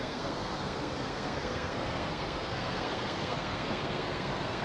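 Steady rush of river water tumbling over rocky falls and rapids.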